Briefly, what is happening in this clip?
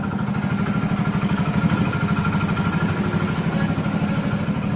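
Hero Splendor motorcycle's single-cylinder four-stroke engine running steadily, with an even, rapid firing beat.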